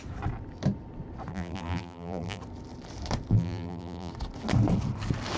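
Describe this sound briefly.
Cellophane shrink-wrap being torn and peeled off a sealed cardboard trading-card box: scattered, irregular crinkling and crackling. A few sharper knocks.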